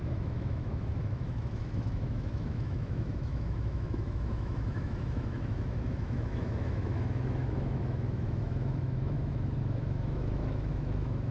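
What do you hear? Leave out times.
Motorbike engine running steadily while riding through town traffic, with road noise throughout.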